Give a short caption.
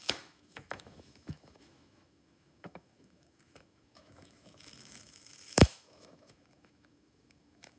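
Paper being handled: paper doll clothes slid out of a paper pocket and fitted onto a paper doll, with rustling, crinkling and sliding of paper and scattered light taps.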